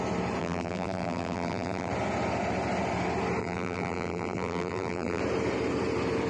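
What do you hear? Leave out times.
Morbark M6 wood chipper running steadily at working speed, its engine and drum giving a loud, even drone.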